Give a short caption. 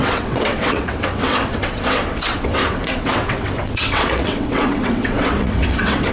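Close-miked eating sounds: chewing and biting into boiled seafood, with irregular sharp clicks throughout as clam and mussel shells are picked from the pile and eaten from.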